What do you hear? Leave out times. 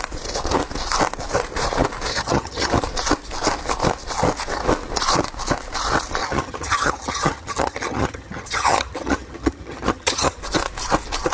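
Frozen shaved ice crunching loudly and continuously as it is bitten and chewed close to a clip-on microphone, a dense run of sharp, irregular crunches.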